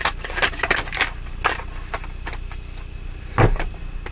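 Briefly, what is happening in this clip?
A tarot deck being shuffled by hand.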